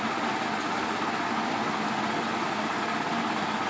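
Steady room noise: an even hiss with a faint low hum and no distinct events.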